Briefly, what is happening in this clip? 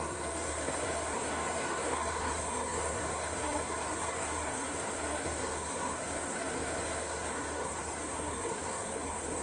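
Road roller's diesel engine running steadily at idle, a constant low hum.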